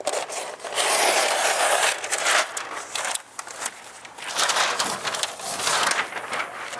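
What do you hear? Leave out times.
Tyvek HomeWrap house wrap crinkling and rustling as a roll of it is unrolled and handled on a concrete floor, with small clicks and scrapes, louder in two long stretches.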